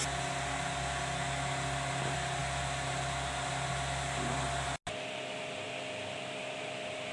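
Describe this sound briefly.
Steady machine hum with hiss, a running motor in the room.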